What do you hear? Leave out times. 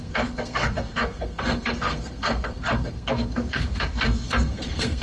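Hand ratchet clicking in quick, irregular runs of strokes as a nut is turned by hand on the truck's front suspension.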